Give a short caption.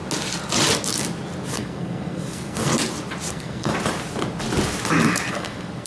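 Packing tape on a cardboard box being cut open, heard as a series of short, scratchy scrapes at uneven intervals.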